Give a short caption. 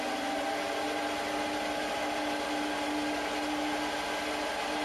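A run of clicks and knocks as the milling setup is handled.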